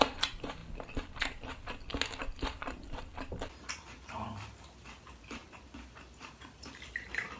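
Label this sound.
chewing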